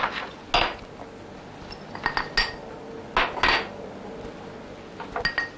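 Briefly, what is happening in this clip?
Dishes and cutlery being handled: a string of irregular, sharp clinks and rattles, some ringing briefly like china or glass.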